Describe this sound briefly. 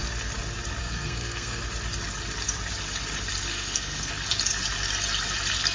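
Floured mackerel pieces frying in hot oil in a frying pan, a steady bubbling sizzle.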